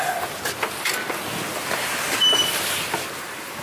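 Footsteps and street background noise, with a few sharp clicks and knocks as a shop door is opened and people go through.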